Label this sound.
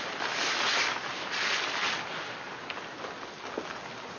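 plastic sheet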